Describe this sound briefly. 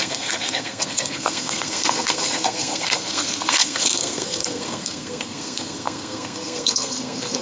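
Small terrier panting, with scattered sharp clicks and knocks throughout.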